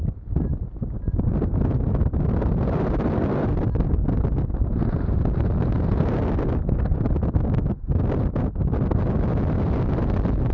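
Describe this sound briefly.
Airflow buffeting the microphone of a camera on a tandem paraglider in flight: a loud, steady rush of wind with a few brief dips.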